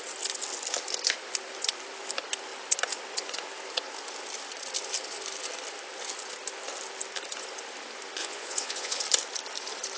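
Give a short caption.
Hands handling paper on a desk: soft paper rustling with many scattered sharp clicks and taps as things are picked up and set down.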